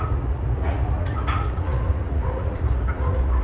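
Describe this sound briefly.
Water dripping and trickling from a wet cloth being wrung out into a glass bowl of water, in scattered drips and splashes over a steady low hum.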